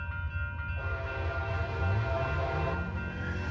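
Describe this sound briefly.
Grade-crossing warning bells ringing as a passenger train approaches and sounds its horn in several blasts.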